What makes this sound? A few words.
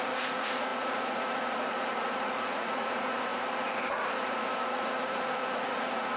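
machine hum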